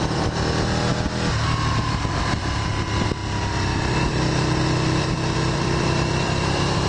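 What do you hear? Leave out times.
Aprilia RSV sport bike's engine heard from on board while riding.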